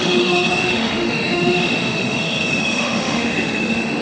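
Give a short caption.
Express train's passenger coaches rolling slowly past on the track with a steady low rumble.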